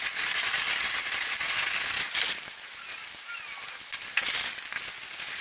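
Thin plastic crinkling and rustling as disposable plastic gloves from a hair-dye kit are handled and pulled on. The rustling is dense for the first two seconds or so, then softer, with a sharp click about four seconds in.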